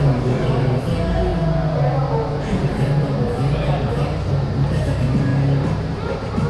Ascolto il tuo cuore, città, I listen to your heart, city. Several chapters **SCROLL DOWN FOR ALL RECORDINGS** - Round midnight students college party again in the time of COVID19 Soundscape
"Round midnight students college party again in the time of COVID19" Soundscape
Chapter CXXXIV of Ascolto il tuo cuore, città. I listen to your heart, city
Saturday, October 3nd 2020, five months and twenty-two days after the first soundwalk (March 10th) during the night of closure by the law of all the public places due to the epidemic of COVID19.
Start at 11:49 p.m. end at 01:26 a.m. duration of recording 35’29”
Piemonte, Italia, 3 October 2020